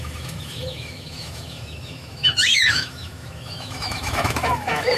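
Aviary birds, mostly quiet, with one short loud burst of bird sound about two and a half seconds in and faint short chirps starting up near the end.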